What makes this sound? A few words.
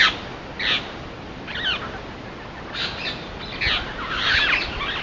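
bird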